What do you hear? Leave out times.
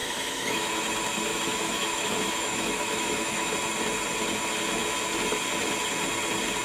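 KitchenAid tilt-head stand mixer running, its flat beater turning through stiff spritz cookie dough as the almonds are blended in.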